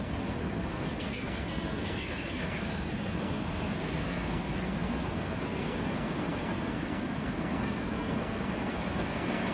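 Freight cars of a passing freight train rolling by on a curve: a steady rumble of steel wheels on the rails with clickety-clack over the rail joints, and at times a high squeal from the wheels on the curve.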